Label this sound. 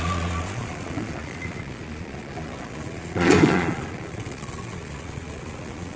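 tractor engine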